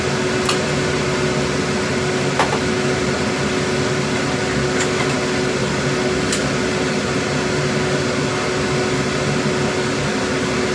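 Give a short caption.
Steady hum of a kitchen fan, with one constant tone, and a few faint light clicks scattered through it.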